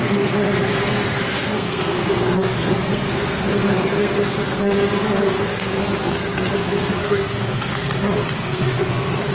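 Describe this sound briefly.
Yellow jackets buzzing around the phone's microphone: a steady wingbeat drone that swells as individual wasps fly close, with a few sharp ticks.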